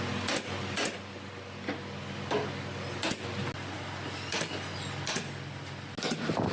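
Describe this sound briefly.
Pneumatic nail gun firing single sharp shots again and again at uneven intervals, fastening pine floorboards into a wooden boat hull, over a steady low hum.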